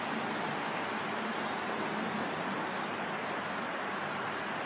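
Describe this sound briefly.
Wind rustling through the leaves of large trees, a steady hiss of foliage.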